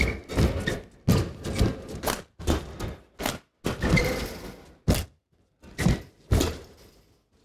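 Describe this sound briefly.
Badminton rackets striking a shuttlecock in a fast rally: a string of sharp hits at uneven intervals, broken by a few stretches where the sound drops out altogether.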